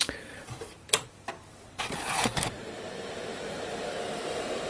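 A few sharp clicks and handling noise, then about halfway through the Amiga 1500 is switched on. Its fan and drives start up as a steady hum that slowly grows louder.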